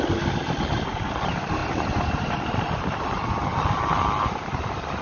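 Motorcycle engine running steadily with wind rushing over the microphone, as from a moving motorbike.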